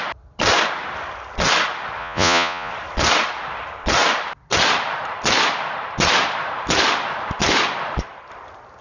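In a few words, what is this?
rifle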